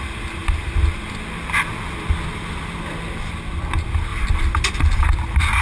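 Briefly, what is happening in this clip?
Gondola cabin in the lift terminal.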